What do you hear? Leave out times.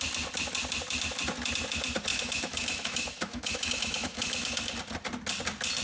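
Fast typing on a 1971 Sears Newport manual typewriter: a rapid run of sharp keystroke clacks as the typebars strike the paper on the platen.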